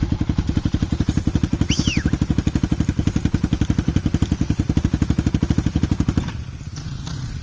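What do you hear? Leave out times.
Motocross bike engine idling faintly with a steady, fast, even beat.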